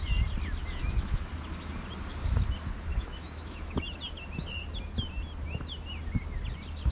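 Footsteps on a dirt woodland path, with many birds singing around them in quick chirping and warbling phrases.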